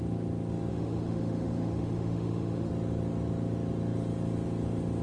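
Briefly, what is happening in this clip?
Home oxygen concentrator running with a steady hum.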